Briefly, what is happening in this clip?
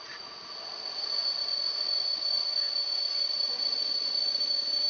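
PKP EU07 electric locomotive hauling a passenger train into the station, brakes applied. It makes a steady high-pitched squeal over the noise of the rolling wheels.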